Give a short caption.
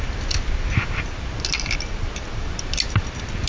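Metal climbing hardware on a harness, carabiners and cams, clinking lightly now and then as the climber moves, a handful of short clinks over a steady low rumble.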